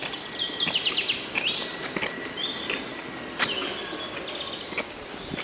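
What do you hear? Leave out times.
Small songbirds singing in woodland.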